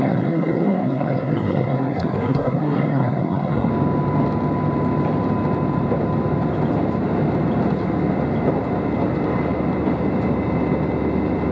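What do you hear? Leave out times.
Steady running noise inside a JR Shikoku 2700 series diesel express railcar at speed: a continuous low rumble of engine and wheels on rail, with a faint high whine over it.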